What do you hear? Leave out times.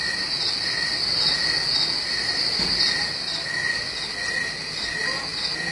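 Steady high-pitched insect chirping, like crickets.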